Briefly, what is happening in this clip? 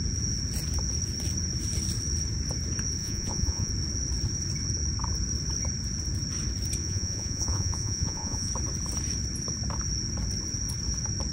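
A steady high-pitched chorus of night insects.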